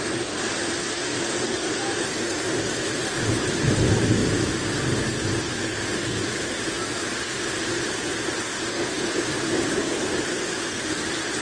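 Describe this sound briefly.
Heavy rain pouring steadily onto a flooded street during a thunderstorm.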